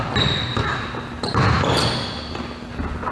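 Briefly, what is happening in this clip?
Basketball bouncing on a hardwood gym floor in irregular single bounces, each echoing through the big hall, with short high sneaker squeaks between them.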